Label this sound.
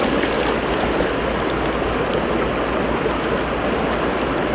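river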